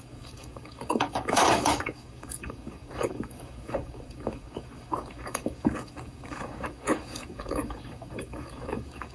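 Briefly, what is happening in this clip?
A person chewing and biting sushi rolls: short mouth sounds and small clicks scattered throughout.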